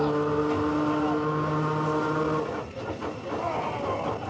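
Sydney wooden-bodied Bradfield electric motor car on the move: a steady hum with overtones stops suddenly about two-thirds of the way in, leaving the rattle and clatter of the car running on the rails.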